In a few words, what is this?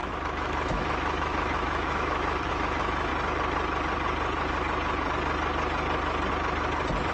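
tractor engine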